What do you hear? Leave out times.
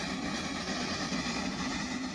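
Steam saddle-tank locomotive working a passenger train past.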